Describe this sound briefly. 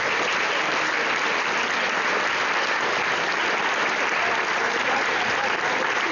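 Audience applauding: dense, steady clapping that breaks out suddenly at full strength.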